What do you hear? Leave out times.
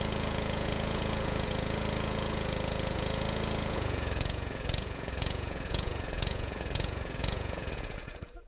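Mountfield HP164 lawnmower engine running steadily.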